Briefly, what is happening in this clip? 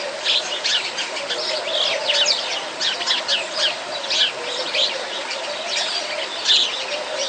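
Many small birds chirping and twittering, short quick calls overlapping densely throughout.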